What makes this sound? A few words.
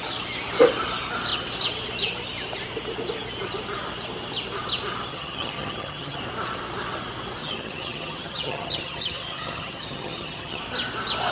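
chicken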